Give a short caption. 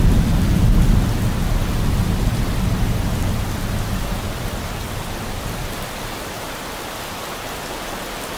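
Steady rain falling throughout.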